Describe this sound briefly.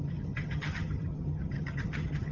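A puppy playing with a small plastic toy on a tile floor: light, irregular clicks and taps of the toy and paws on the tiles, over a steady low hum.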